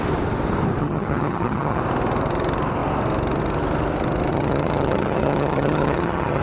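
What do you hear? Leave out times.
Small go-kart engine heard from onboard at racing speed, its pitch climbing as the throttle opens and dropping back into the corners several times over.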